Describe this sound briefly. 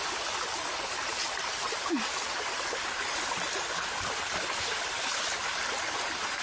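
Water running over a rocky stream bed, a steady rushing hiss.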